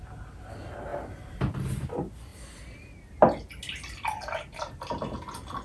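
Lager poured from a glass bottle into a pint glass: a faint splashing trickle with fizzing as the head forms, and a single knock about halfway through.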